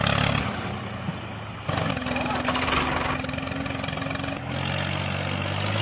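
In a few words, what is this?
tractor engine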